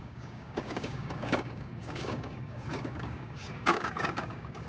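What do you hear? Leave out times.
Blister-packed die-cast toy cars being handled on store display pegs: scattered clicks and plastic rattles, a handful of sharper ones, over a steady low hum.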